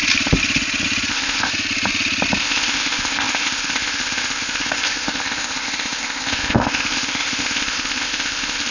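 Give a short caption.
Small single-cylinder four-stroke trail dirt bike running at low speed over rough ground, with frequent sharp clicks and knocks.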